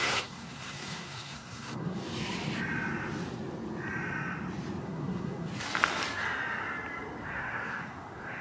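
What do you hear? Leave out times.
Crows cawing several times in short runs of two or three caws.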